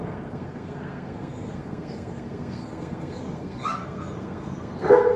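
Shelter dogs in nearby kennels barking and whimpering, with short high squeaky whines through the middle and one loud bark about four and a half seconds in.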